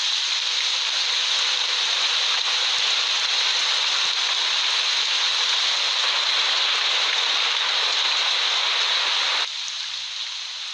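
Heavy rain falling, a steady loud hiss. About ten seconds in, its deeper part cuts off and the rest thins and begins to fade out.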